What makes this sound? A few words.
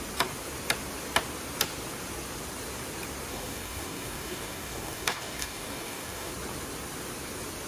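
wood chopping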